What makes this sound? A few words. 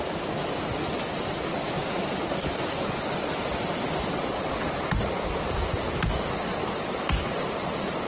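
knocking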